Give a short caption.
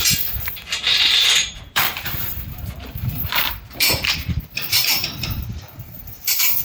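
Irregular bursts of clattering and scraping, with a few sharp knocks among them.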